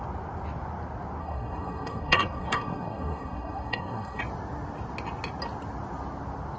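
A spoon clinking against dishes while eating: two louder clinks about two seconds in, then a run of lighter taps as food is scooped from the plate and bowl.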